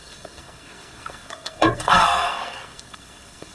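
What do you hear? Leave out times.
Handling of metal camp cookware.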